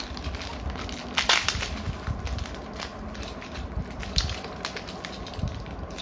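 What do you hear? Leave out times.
Plastic packaging and small plastic toy parts being handled while a Beyblade Random Booster is unboxed: irregular crinkling and sharp clicks.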